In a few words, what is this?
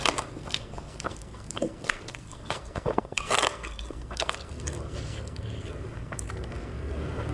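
fried bread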